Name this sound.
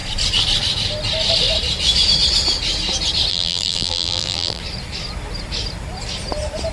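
weaver bird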